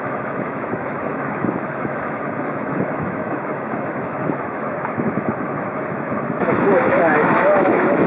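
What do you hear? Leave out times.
Motorboats underway: engine noise mixed with rushing water and wind buffeting the microphone.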